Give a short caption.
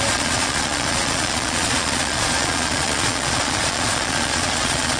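Log band sawmill running steadily: the drive and blade hum at an even level, with no cut into the wood under way.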